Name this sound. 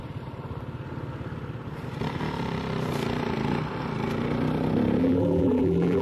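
dirt bike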